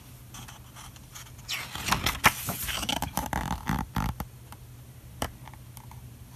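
Paper pages of a hardcover picture book being turned and handled: a run of soft rustles and scrapes lasting a couple of seconds, then one light click.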